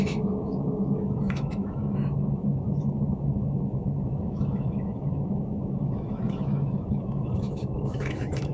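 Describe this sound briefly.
Small waves washing onto the beach with wind rumbling on the microphone, under a steady low drone of a tugboat's diesel engine pulling a barge.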